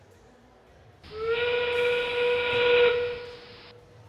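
A whistle-like field sound cue from the arena's loudspeakers: one loud held note with overtones. It slides up slightly at the start, lasts about two and a half seconds, then cuts off abruptly.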